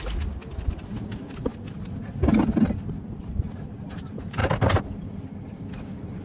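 A metal clunk as the Lambretta's alloy engine casing is set down on a gas hob's steel pan support, then a quick run of several clicks about four and a half seconds in as the burner is lit beneath it.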